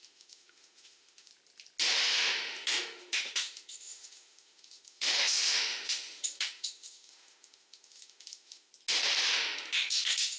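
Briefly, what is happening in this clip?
Springfield XDM10 pistol firing 10mm Auto rounds.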